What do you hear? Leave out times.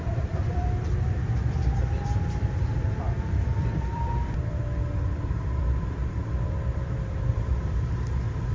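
Cabin sound of a Taiwan Railways EMU3000 electric multiple unit running: a steady low rumble from wheels and track.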